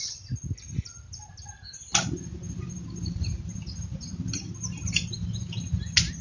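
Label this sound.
bamboo weaving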